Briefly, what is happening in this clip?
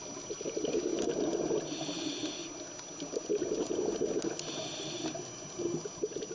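Scuba diver's regulator breathing underwater.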